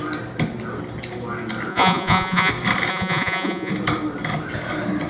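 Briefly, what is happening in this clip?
Metal fork pressing, scraping and tapping on a ceramic plate as Takis rolled tortilla chips are crushed into crumbs, with scattered sharp clinks.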